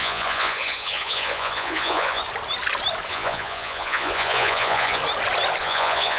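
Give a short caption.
European otters splashing and churning the water of a pool as they wrestle and mate, with continual sloshing and sudden splashes.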